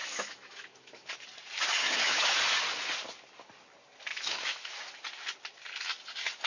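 Close rustling and crinkling of fabric and handling noise with scattered sharp clicks, loudest about one and a half to two and a half seconds in and again in a second spell toward the end.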